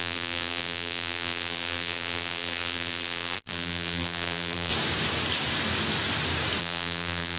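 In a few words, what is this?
noise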